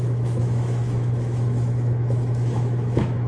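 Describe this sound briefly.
Microwave oven running with a steady low hum. A few light knocks.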